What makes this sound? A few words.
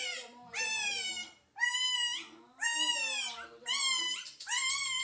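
puppy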